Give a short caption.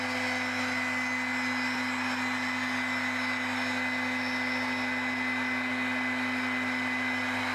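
CNC stone router spindle with a small carving bit grinding into marble under coolant water jets. It runs steadily, a constant motor whine over a hiss of cutting and spraying water.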